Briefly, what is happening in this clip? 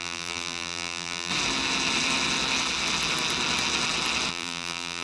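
Cordless drill turning slowly in reverse, driving a Grabit micro screw extractor into a stripped servo horn screw to back it out.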